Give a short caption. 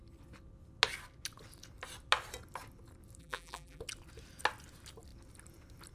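Close-miked eating from a metal pan: a wooden spoon scrapes and taps against the pan in scattered sharp clicks, some in quick clusters, with chewing of mouthfuls of fried rice between them.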